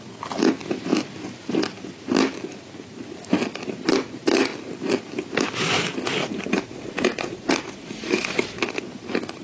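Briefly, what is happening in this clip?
Close-up biting and chewing of hard, dry chalky lumps: sharp crunches as pieces snap off, with grinding chewing between them.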